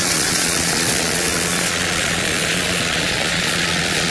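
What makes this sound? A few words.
running water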